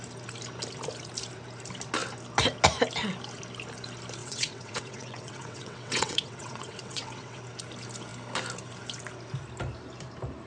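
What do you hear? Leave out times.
Bathroom sink tap running into the basin.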